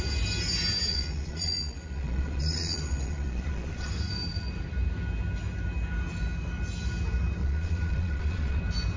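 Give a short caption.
Freight cars of a Union Pacific manifest train rolling slowly through a grade crossing under a slow order.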